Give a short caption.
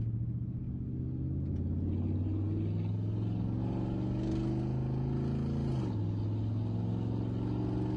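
2020 Toyota Tundra's 5.7-litre V8 through a Fi valvetronic cat-back exhaust, heard from inside the cab under acceleration.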